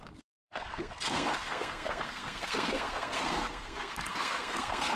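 Shallow water splashing as bamboo cone fish traps (polo) are plunged down into it again and again, about two splashes a second, after a brief silent gap near the start.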